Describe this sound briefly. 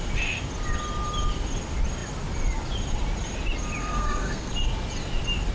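African bushveld ambience.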